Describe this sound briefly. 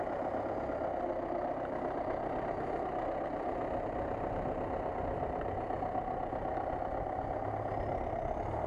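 MTZ Belarus tractor's diesel engine running steadily as the tractor churns through deep mud.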